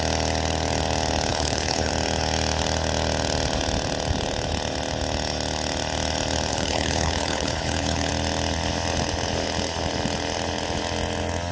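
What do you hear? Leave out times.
Earthquake MC43 cultivator's 43cc two-stroke Viper engine running steadily while tilling soil.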